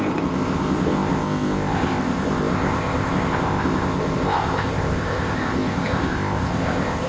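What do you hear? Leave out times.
Zipper TS-22 mower's engine running as the mower is driven.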